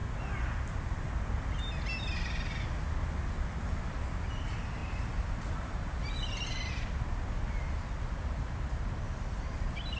Montreal: Parc Lafontaine Pond - Parc Lafontaine Pond
equipment used: M-Audio Microtrack
hill along pond